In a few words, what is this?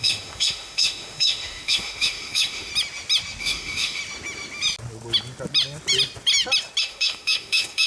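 bird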